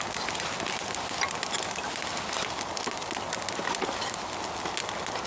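Small campfire of fatwood and slightly damp split kindling crackling, with irregular sharp pops and snaps.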